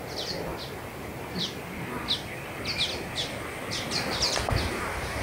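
Small birds chirping faintly: many short, high chirps that drop in pitch, a few each second. A single sharp click sounds about four and a half seconds in.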